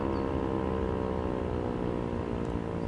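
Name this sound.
siren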